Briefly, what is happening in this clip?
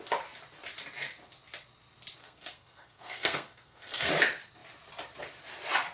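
Hands tearing open a Birchbox's cardboard packaging and rustling its paper wrapping, in irregular rips and crackles.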